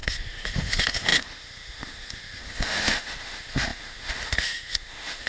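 Rushing water of shallow river rapids, overlaid with irregular crackling and low rumbling of wind and handling noise on a phone microphone.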